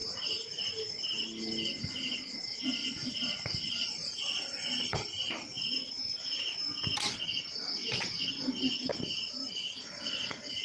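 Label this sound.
cricket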